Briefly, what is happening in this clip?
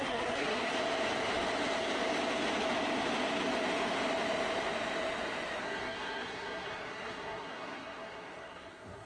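Electric train passing.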